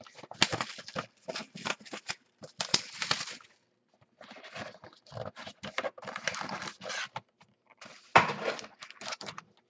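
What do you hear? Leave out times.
Plastic shrink-wrap and foil card-pack wrappers being torn and crinkled as a sealed box of football trading cards is opened and its packs taken out: irregular bursts of crackling and tearing with short pauses between them.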